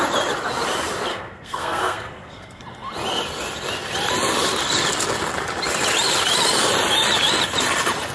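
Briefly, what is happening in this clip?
Traxxas Bigfoot RC monster truck driving on gravel: its brushed electric motor whines, rising and falling with the throttle, over a gritty crunch of tyres on loose gravel.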